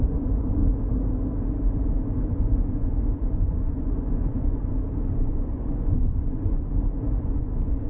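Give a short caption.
Steady rumble of engine and road noise heard inside a 2013 Chevrolet Equinox with the 2.4-litre four-cylinder, driving at an even pace.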